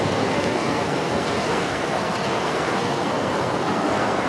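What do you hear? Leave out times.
Sea surf breaking and washing up a sandy beach: a steady rush of waves that eases off slowly.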